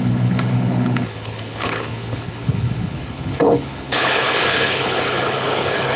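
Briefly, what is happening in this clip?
Portable band sawmill's engine hum under several sharp knocks of cedar boards being set down.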